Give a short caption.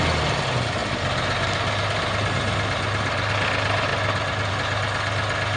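Detroit Diesel Silver 6V-92 two-stroke V6 diesel in a 1978 Ford L8000 dump truck running, its pitch rising and falling several times as it is revved or pulls through the gears.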